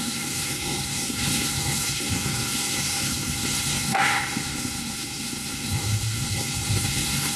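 Kitchen tap running steadily into a stainless steel sink, with a single sharp knock about three and a half seconds in.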